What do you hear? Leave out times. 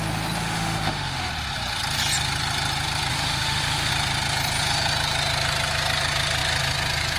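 Komatsu D20A bulldozer's diesel engine running steadily at close range.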